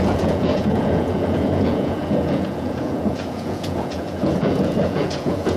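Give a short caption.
Running noise heard inside the passenger cabin of a JR West 287 series electric express train: a steady low rumble with irregular sharp clacks as the wheels pass over the track.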